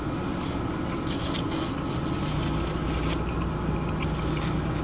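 Steady low hum of a car's air conditioning and running engine, heard from inside the cabin. A low drone joins in about halfway through.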